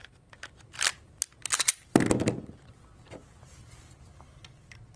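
Metallic clicks and clacks of a Glock pistol being handled: slide and magazine parts snapping, with a louder knock just after two seconds in as the pistol goes down on the wooden bench, then a few fainter clicks. No shot is fired.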